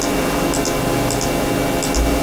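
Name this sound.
computer mouse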